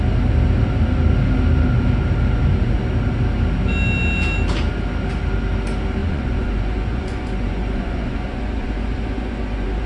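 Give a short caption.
Train rolling slowly into a terminus platform, heard from the front cab.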